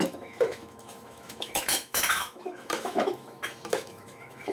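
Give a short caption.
Spoons clinking and scraping against ceramic bowls and plates while people eat, in scattered irregular clicks.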